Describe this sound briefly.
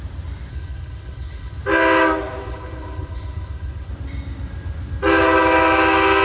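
An Amtrak passenger train's locomotive horn sounds about a dozen blasts, long and short, as the train approaches a grade crossing. Under the horn.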